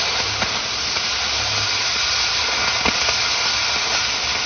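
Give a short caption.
Oxy-acetylene cutting torch hissing steadily as its flame and oxygen jet burn through steel plate.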